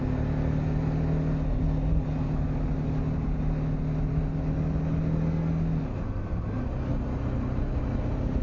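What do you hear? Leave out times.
BMW G310GS motorcycle's 313 cc single-cylinder engine riding in traffic, heard from the bike, over a steady rush of wind and road noise.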